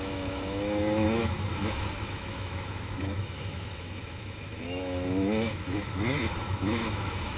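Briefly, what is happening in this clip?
KTM 300 XC single-cylinder two-stroke dirt bike engine revving hard under way.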